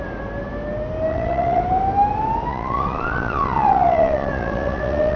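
A siren-like wailing tone over a steady rushing noise. It sweeps slowly up for about three seconds, drops back within about a second, then starts to rise again.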